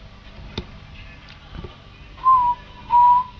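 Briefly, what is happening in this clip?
A person whistling three short notes at much the same pitch, the third held longest, with a few faint clicks around them.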